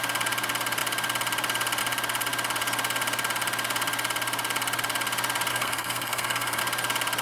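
16mm film projector running: a steady mechanical whir with a fast, even flutter from the film-advance mechanism and a constant low hum, unchanging throughout.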